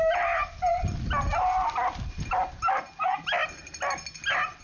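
A pack of rabbit hounds baying in a rapid, overlapping string of short calls with a longer one now and then: the dogs giving tongue as they run a cottontail's trail.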